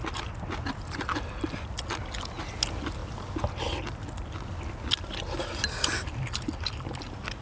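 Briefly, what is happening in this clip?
Several people eating spicy braised monkfish with bean sprouts: close-up chewing and slurping, with frequent small clicks of chopsticks on plates and bowls, over a steady low rumble.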